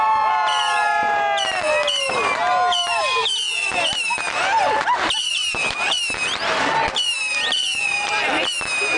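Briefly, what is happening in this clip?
A group of people shouting and cheering together.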